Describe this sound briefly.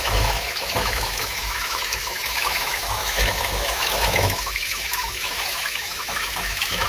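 Sink tap running steadily, the water splashing over hands and a Budgett's frog as it is rinsed and landing in a shallow plastic tub of water below, a continuous light splashing trickle.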